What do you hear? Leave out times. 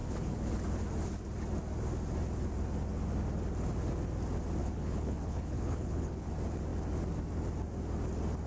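Steady low drone of a river cruise boat's engine, heard from on board, with wind rushing over the microphone and water noise along the hull.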